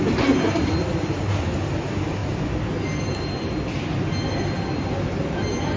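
Steady low rumbling room noise of a restaurant, with a few faint clinks.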